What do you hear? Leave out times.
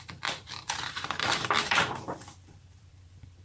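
A page of a hardcover picture book being turned by hand.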